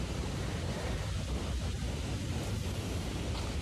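Steady low rumbling noise with no distinct events, wind on the microphone.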